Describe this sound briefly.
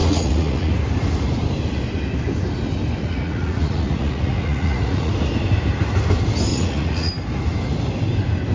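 Florida East Coast freight train's double-stack intermodal well cars rolling past close by: a steady heavy rumble of steel wheels on rail.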